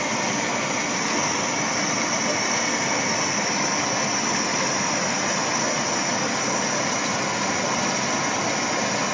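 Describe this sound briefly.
Laser cutter running while it cuts out lettering: a steady mechanical whir and hiss with two steady high whines.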